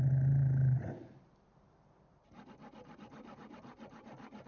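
A low, steady animal call lasting about a second. After a short pause comes a hand saw cutting through reindeer antler in rapid, even back-and-forth strokes for about two seconds.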